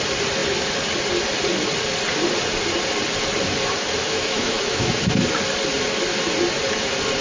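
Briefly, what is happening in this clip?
Kitchen faucet running steadily into a stainless steel sink, the stream splashing on the basin bottom.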